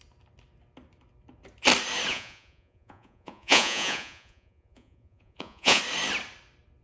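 A cordless power tool spinning out the cam tray bolts on an Audi 2.0T TFSI cylinder head in three short runs about two seconds apart, each starting sharply and lasting under a second, as it moves from bolt to bolt to loosen the cam tray.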